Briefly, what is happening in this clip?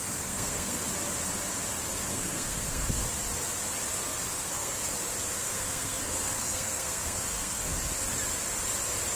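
Heavy rain pouring down in a steady, dense hiss.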